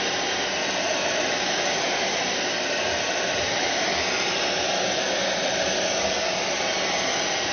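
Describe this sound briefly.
Hair dryer running steadily: an even, unbroken whoosh of the fan and blown air.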